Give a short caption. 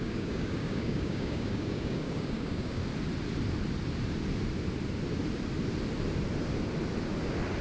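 Heavy ocean surf: big waves breaking, a continuous deep rush with wind, swelling into a louder hiss a few times as waves crash.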